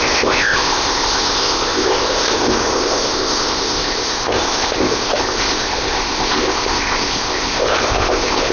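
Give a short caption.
Water trickling and lapping in a shallow ditch as a steady wash, with a few faint clicks scattered through it.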